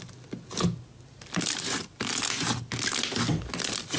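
Hands pressing and squeezing a large mound of pink slime on a layer of clear red slime, making crackling, squelching pops. A few small clicks at first, then a run of loud crackles from about one and a half seconds in.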